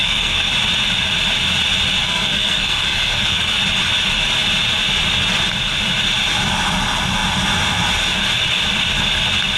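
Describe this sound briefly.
Motorcycle cruising at steady road speed: a constant drone of engine and rushing wind on the bike-mounted microphone.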